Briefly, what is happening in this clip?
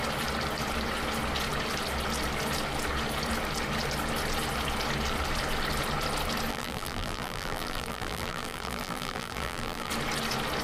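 Rice porridge simmering in a steel pot, a faint steady bubbling with small pops, over a low steady hum.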